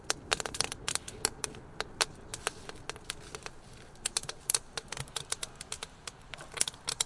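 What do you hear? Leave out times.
Wood fire crackling in a chiminea: dense, irregular pops and snaps.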